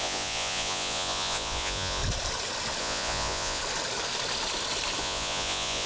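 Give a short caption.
Small garden-pond waterfall spilling over stone into the pond, a steady, even rush of splashing water.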